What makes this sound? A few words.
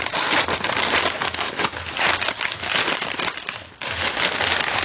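paper packaging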